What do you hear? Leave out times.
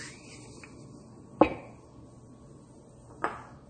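Hands working flour and dough on a wooden cutting board.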